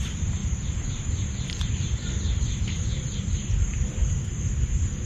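Outdoor insect and bird ambience. A steady high insect buzz runs throughout. A run of quick chirps, about four a second, carries on for the first few seconds and then fades. A low rumble lies underneath.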